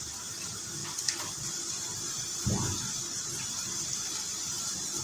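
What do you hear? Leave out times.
Whole bell peppers being dropped into a pot of boiling water.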